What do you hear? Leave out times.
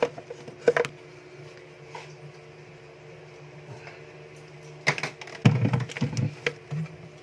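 Scattered clicks and knocks of parts and panels being handled inside an open refrigerator cabinet.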